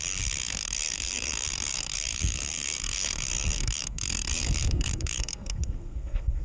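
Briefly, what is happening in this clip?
Fishing reel cranked steadily to bring in a hooked lake trout on lead core line, its gears whirring.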